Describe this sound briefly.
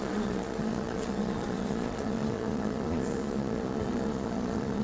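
Interior drone of an Alexander Dennis Enviro400 double-decker bus on the move, its engine cooling fan giving a steady hum.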